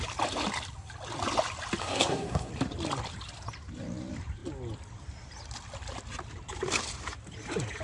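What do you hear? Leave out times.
Muddy water splashing and sloshing around people's legs and hands in a shallow pool, with water poured and trickling from a plastic bucket into a metal pot.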